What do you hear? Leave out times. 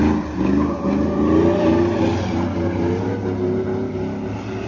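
Pickup truck engines revving hard, rising and falling repeatedly, as the tires spin in burnouts and donuts, with the rushing hiss of spinning tires underneath.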